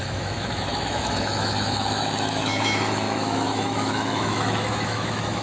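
Large tanker truck driving on a road: a steady engine drone with tyre and traffic noise.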